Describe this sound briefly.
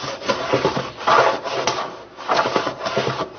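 A hand scrubbing and wiping water around the plastic drum of a twin-tub washing machine's spin dryer: water swishes and splashes among irregular rubbing strokes.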